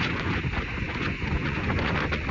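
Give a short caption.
Wind buffeting the microphone: a loud, continuous rumbling noise with faint crackles through it.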